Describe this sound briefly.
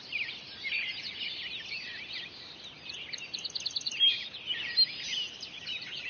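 Songbirds chirping and trilling in a busy chorus, high-pitched and fairly faint.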